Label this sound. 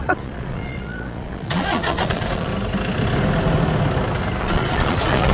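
car engine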